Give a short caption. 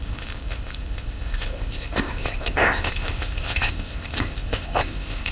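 Close-miked biting and chewing of a toasted quesadilla: faint, irregular crackles and small mouth clicks.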